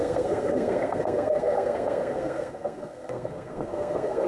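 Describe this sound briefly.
Muffled underwater gurgling and water noise heard through a waterproof camera housing on a scuba dive, with the bubbling of the diver's breathing.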